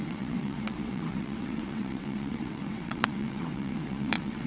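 A few light, sharp clicks of hard plastic as a doll and its small toy bowl are handled, over a steady low hum.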